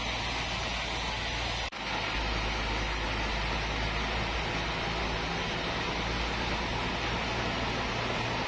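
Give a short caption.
Band sawmill running steadily, its blade cutting through a teak log, a dense unbroken machine noise.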